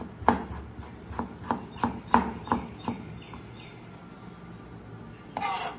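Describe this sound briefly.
Kitchen knife chopping onions and tomatoes on a plastic cutting board: a run of sharp, irregular taps of the blade striking the board.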